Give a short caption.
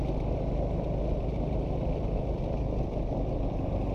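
Go-kart's 8 hp single-cylinder engine running steadily under way, heard from the driver's seat with wind rushing over the microphone.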